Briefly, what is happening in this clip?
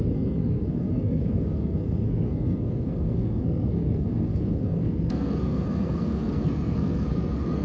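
Steady low roar of a jet airliner's engines and rushing air, heard from inside the cabin at a window seat.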